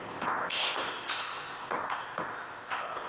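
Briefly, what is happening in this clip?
Table tennis rally: the ball clicks sharply off the paddles and bounces on the table in a quick, uneven series of a dozen or more hits.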